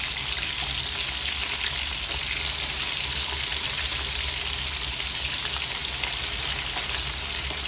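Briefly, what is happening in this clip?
Chicken pieces frying in hot oil in an aluminium wok.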